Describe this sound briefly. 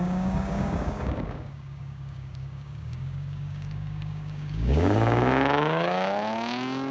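Modified 2008 Infiniti G37 Coupe's 3.7-litre V6, with high-flow catalytic converters and a Manzo axle-back exhaust, accelerating hard past. After a low, steady run, the revs climb steeply, drop at a gear shift and climb again before cutting off.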